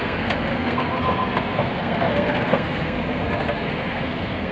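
Railway wagons rolling past on the track: a steady rumble of wheels on rail with a few sharp clicks and knocks.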